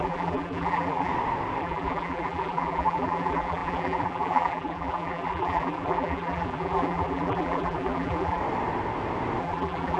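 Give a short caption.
JR 223-series electric train running steadily, a continuous rumble of wheels on rail and traction noise heard from inside the driver's cab.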